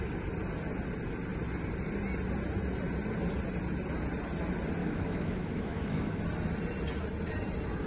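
An engine running steadily, a constant low rumble under outdoor noise.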